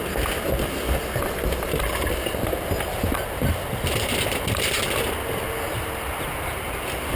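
Footsteps and a pushed bicycle knocking and rattling on wooden stairs and boards, irregular thumps about two or three a second, with a louder knock about four and a half seconds in. After that it goes softer and steadier as the bike rolls over the boards.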